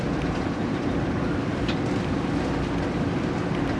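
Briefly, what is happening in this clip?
Steady rumble inside a diesel-electric locomotive's cab while the train is underway: engine and wheels on rail, with a faint hum underneath.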